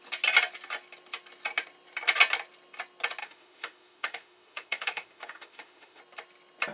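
Serrated-jaw vamp pliers gripping and working a seam of a Triumph Spitfire's sheet-steel front valance: irregular metallic clicks and short scrapes, the strongest about half a second and two seconds in. The serrated jaws are tearing into the metal.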